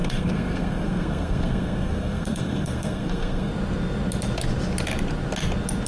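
Computer keyboard keys and mouse buttons clicking in short, scattered clusters, over a low steady hum.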